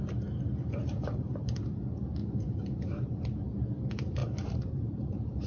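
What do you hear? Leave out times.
Sleeved photocards being flicked through and pulled from a card storage box: scattered soft clicks and plastic rustles over a steady low hum.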